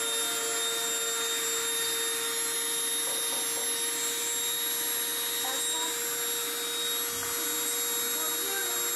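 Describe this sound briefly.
Small handheld rotary tool fitted with a diamond drill bit, running steadily with an unbroken motor whine while drilling sea glass.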